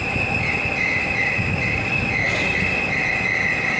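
Large ventilation fans in a cattle shed running: a steady rush of noise with a continuous high-pitched whine over it.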